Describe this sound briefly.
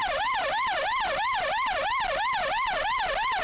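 Ambulance siren, very loud.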